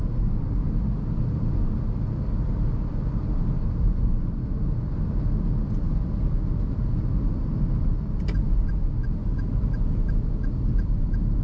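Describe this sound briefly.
Steady low rumble of tyres and engine inside the cabin of a 2021 Perodua Ativa 1.0 Turbo, with its turbocharged three-cylinder engine, cruising at highway speed.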